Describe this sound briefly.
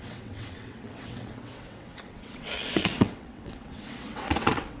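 Handling noise from hands moving phones about on a table.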